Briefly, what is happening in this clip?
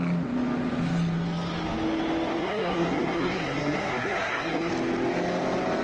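Historic racing car engines at full throttle on track, several cars in turn, each climbing in pitch as it accelerates and dropping at each gear change.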